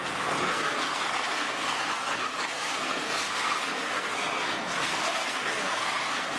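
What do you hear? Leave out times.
Firework fountains and crackers going off together, a dense, steady crackling and hissing.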